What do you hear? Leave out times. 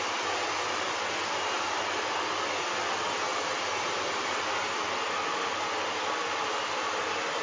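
Handheld hair dryer blowing steadily on a freshly spray-chromed figurine, drying the new silver coating.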